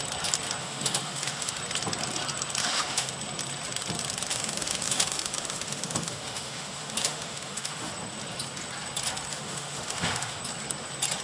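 Horizontal flow wrap packaging machine running: a continuous mechanical clatter with irregular clicks and knocks over a low steady hum.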